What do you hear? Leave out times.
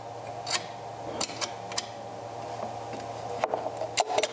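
The leading-edge tool of an RC CG balancing machine being slid along its rail.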